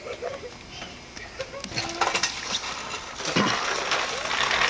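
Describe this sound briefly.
Children's short, faint calls over splashing and spraying water, with many small clicks and splashes.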